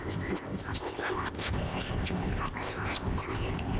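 Close-miked chewing of saucy noodles: a run of many short, wet mouth clicks and smacks.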